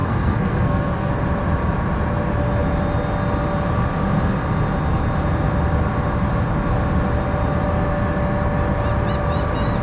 Soundscapes > Urban
AMBNaut-Summer Fort Morgan Ferry near edge, water, birds, afternoon QCF Gulf Shores Alabama Zoom H1n
near the starboard side of the Ferry between Dauphin Island and Fort Morgan, Alabama. Summer late afternoon, engines, passengers, seagulls, wind, waves.
engines, ferry, field-recording, seagulls, water, wind